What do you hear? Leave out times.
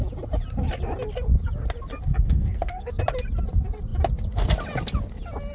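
Birds calling continuously in short, repeated calls, with a few brief, sharper sounds standing out.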